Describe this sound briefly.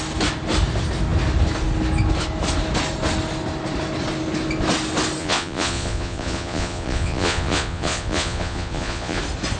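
Loaded coal hopper cars of a freight train rolling past, their wheels clacking over the rail joints in quick clusters over a steady low rumble.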